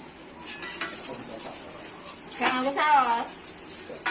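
Wontons frying in hot oil in a wok, a steady sizzle, with a metal ladle stirring them. A voice cuts in loudly for about a second around the middle and again near the end.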